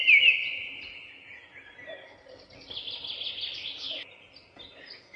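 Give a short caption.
Birds chirping and singing in short, separate phrases.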